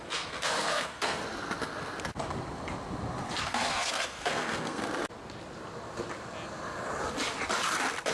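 Skateboard on concrete: wheels rolling, sharp clacks of the board popping and landing, and rough scraping as it grinds along a concrete ledge, the longest scrape about three and a half seconds in.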